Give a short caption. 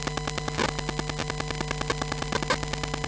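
Electromagnetic emissions from a wifi router, picked up by a telephone pickup coil: steady electrical tones under buzzing static.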